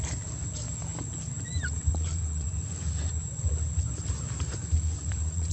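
Outdoor insect drone: a steady thin high-pitched whine with scattered soft clicks and one short squeak that rises and falls about one and a half seconds in.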